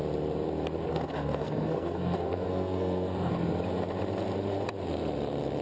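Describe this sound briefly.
Autocross buggy engine heard from on board at racing speed, revving up and down through the gears, its pitch repeatedly climbing and dropping.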